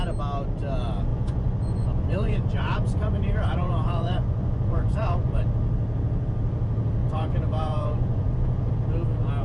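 Steady low drone of a semi truck's engine heard inside its cab, with a man's voice talking over it off and on.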